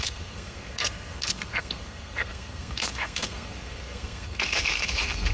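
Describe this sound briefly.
Boobies giving short, sharp calls one at a time.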